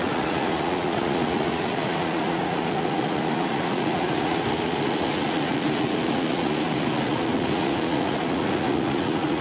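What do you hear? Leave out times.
TLK passenger train in motion, heard from on board: a steady running noise of wheels on the track with no pauses and no clear rhythmic clatter.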